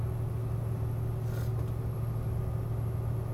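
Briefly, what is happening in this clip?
Steady in-cabin drone of a vehicle cruising at highway speed: engine and road noise with a constant low hum.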